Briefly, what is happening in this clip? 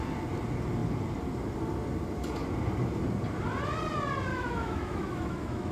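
Steady hum and rumble of a kiddie boat ride running.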